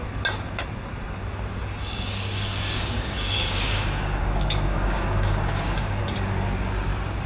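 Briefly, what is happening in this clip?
Metal ladle scraping and clanking against a steel wok as minced pork with holy basil and chillies is stir-fried, over a steady sizzle.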